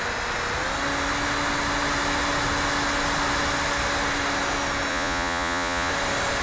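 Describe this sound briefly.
Radio-controlled foam flying wing's 2200 kV brushless motor and propeller in flight, with heavy wind rush over the onboard microphone.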